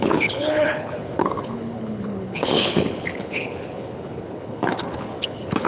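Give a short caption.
Tennis rally: a run of sharp racquet-on-ball strikes, a few with short voices alongside.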